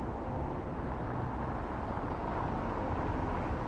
Berlin: Vermessungspunkt Friedel- / Pflügerstraße - Klangvermessung Kreuzkölln ::: 24.12.2011 ::: 14:58